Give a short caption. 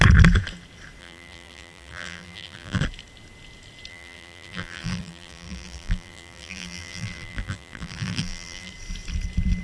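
Underwater sound from a camera on the sea bed: a low water hiss broken by a few sudden loud knocks and clunks.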